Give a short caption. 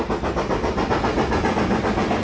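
Steam locomotive chuffing in a fast, even rhythm.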